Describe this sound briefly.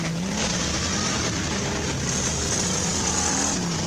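A steady stream of motorcycles riding past, several engines running at once, their pitch rising and falling as riders work the throttle.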